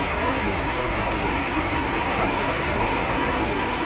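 Steady background hum and hiss of room noise, with a few faint steady tones and no distinct events.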